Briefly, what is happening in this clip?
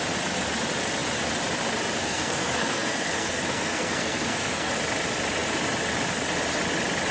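Industrial air-bubble vegetable washing machine running: a loud, steady mix of motor hum and rushing water from its spray bars and wash tank, with a faint steady whine.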